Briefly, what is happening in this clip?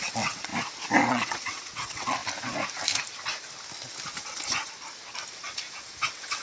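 A rottweiler-mix puppy and its collie-mix mother play-fighting.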